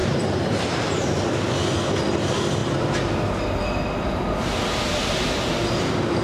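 Tumble-belt shot blasting machine running: a loud, steady mechanical rattle with a constant hum.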